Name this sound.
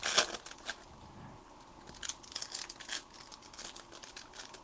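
plastic wrapper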